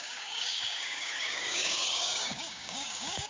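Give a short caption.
Radio-controlled truggy running around the track.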